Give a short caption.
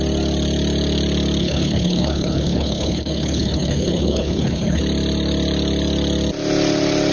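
Small petrol engine of a portable water pump running steadily while pumping out floodwater.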